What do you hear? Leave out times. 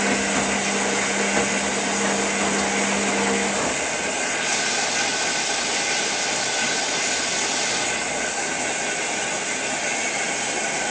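Zanussi Lindo300 front-loading washing machine in its rinse cycle: a steady rushing hiss of water.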